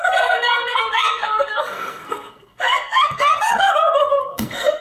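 People laughing with high-pitched giggles, in two bouts with a short break about two and a half seconds in. A sharp knock comes near the end.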